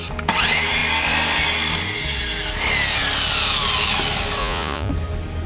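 Electric sliding compound miter saw spinning up about half a second in and cutting through a wooden board. The motor then winds down with a falling whine over the next couple of seconds.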